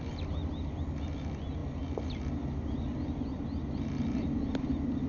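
Outdoor ambience: a steady low rumble, like wind on the microphone, with a few faint ticks and faint high chirps.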